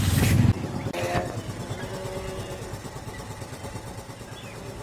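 A steady engine rumble cuts off abruptly under a second in. A short click follows, then faint tool-handling noise from screwdriver work on a motorcycle's handlebar lever clamp.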